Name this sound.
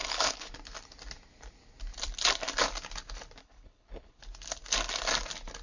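card pack wrapper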